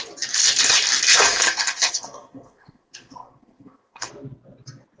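Foil wrapper of a Fleer Ultra hockey card pack crinkling and tearing as it is opened, dense crackling for about two seconds. It is followed by a few light clicks and taps of cards being handled.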